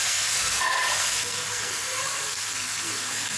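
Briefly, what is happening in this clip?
Ground-beef burger patties sizzling steadily in a cast-iron griddle.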